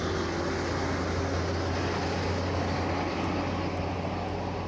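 Bus engine running, a loud steady low hum under a broad rushing noise that eases off slightly near the end.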